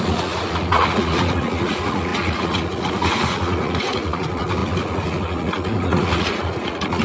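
A concrete mixer machine's engine running steadily. A few short scrapes and clinks of shovels and metal pans handling wet concrete stand out now and then.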